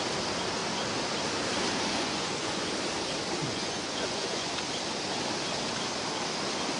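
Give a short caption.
A loud, steady rushing noise with no rhythm or breaks, like running water or a dense chorus of night insects.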